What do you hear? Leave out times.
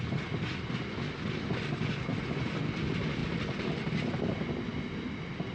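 A long freight train of bogie tank wagons rolling past, a continuous low rumble of wheels on rails with a steady run of sharp wheel clicks.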